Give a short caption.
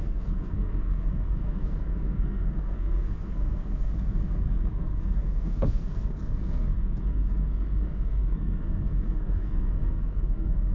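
Car interior road and engine noise picked up by a camera on the dashboard: a steady low rumble, with a few single sharp clicks.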